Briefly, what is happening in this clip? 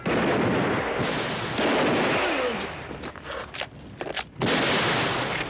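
A gunfight.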